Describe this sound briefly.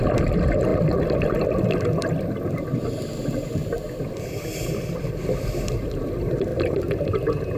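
Scuba diver breathing through a regulator, picked up underwater.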